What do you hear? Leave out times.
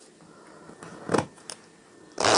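Zipper sliders being fitted onto a zipper's teeth and worked by hand: a few small clicks.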